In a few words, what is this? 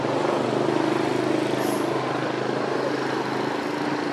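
engine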